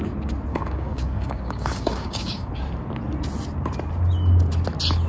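Tennis rally on a hard court: a single sharp pop of racket strings on the ball about one and a half seconds in, with a fainter hit about half a second in and light shoe scuffs and ticks around them. A low steady rumble comes in near the end.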